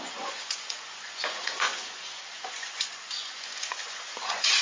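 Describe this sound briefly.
A tablet's plug-in power adapter and cable handled in the hands: soft rustles and light plastic clicks.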